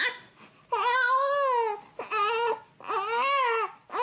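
A three-week-old baby crying: several loud wails, each about a second long and rising then falling in pitch, with short pauses between them.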